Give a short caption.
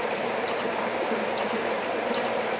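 American dipper calling.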